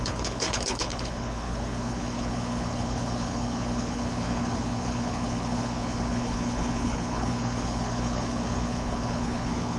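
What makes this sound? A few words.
wire strippers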